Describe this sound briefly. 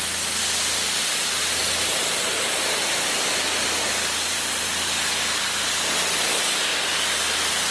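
High-pressure water jet from two Kranzle pressure washers coupled together, spraying onto garage floor tiles: a steady loud hiss with a low hum underneath.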